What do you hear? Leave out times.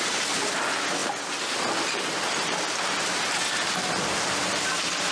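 Liebherr R 950 Demolition long-reach excavator at work on a building: its 200 kW diesel engine running steadily under a dense, continuous crackle and clatter of concrete and rubble being broken off and falling.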